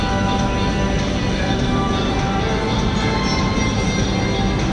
minsk, october square, underground lifelines - minsk, october square, metro